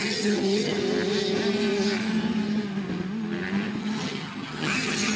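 Motocross bike engines revving around the track, their pitch wavering up and down.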